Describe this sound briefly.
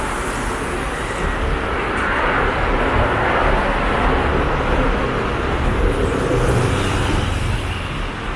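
City traffic noise: a steady low rumble of road traffic with vehicles passing now and then.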